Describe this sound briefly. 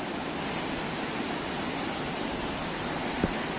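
Fast-flowing spring-fed stream rushing over small cascades: a steady, even rush of water.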